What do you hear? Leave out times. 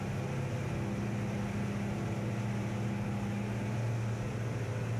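Triple Yamaha 300 outboard motors running steadily at high cruising speed, a low even drone, over the rush of wind and spray from the planing hull.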